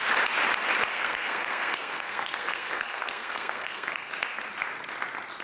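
A small audience applauding: many hands clapping steadily, then dying away in the last second.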